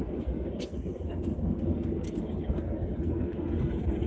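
Jet airliner's engines running at taxi power, heard from inside the passenger cabin: a steady low drone, with a couple of brief clicks about half a second in and midway through.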